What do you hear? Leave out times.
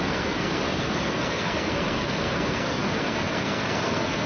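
Floodwater of a high river rushing over a weir: a steady, even rush of white water.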